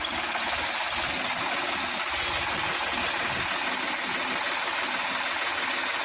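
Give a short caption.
Sonalika DI-50 RX Supreme tractor's diesel engine working steadily as the tractor drives through mud.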